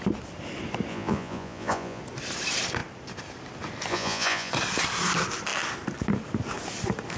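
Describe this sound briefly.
Handling noise from a small plastic trail camera: about a dozen irregular clicks and knocks, with a few short bursts of rustling.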